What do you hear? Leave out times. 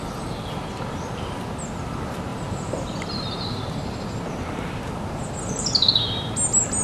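A small songbird singing outdoors.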